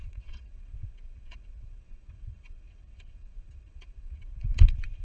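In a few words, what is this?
ice axe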